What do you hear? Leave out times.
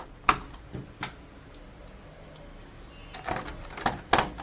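Irregular clicks and taps of a small screwdriver turning screws back into the plastic bottom panel of a Dell Inspiron 15R laptop, with knocks from the laptop being handled.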